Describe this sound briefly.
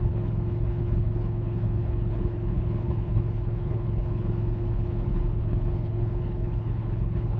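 Steady low mechanical hum with a faint constant whine, like a running engine or motor.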